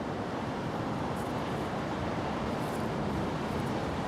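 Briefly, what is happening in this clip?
Steady low rushing background noise that grows slightly louder over the stretch, with a few faint high ticks.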